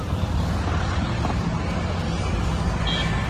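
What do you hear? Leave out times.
Street ambience: steady road-traffic rumble with indistinct background voices.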